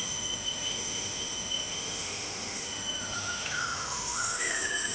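Rainforest insect chorus: several steady, shrill high-pitched drones, with a few short gliding calls over it in the second half.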